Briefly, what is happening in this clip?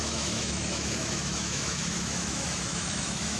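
Steady outdoor background rumble and hiss, with no distinct event standing out.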